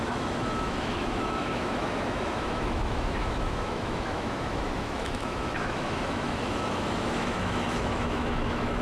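Steady outdoor background noise: an even rushing hum with a low rumble, with no single sound standing out.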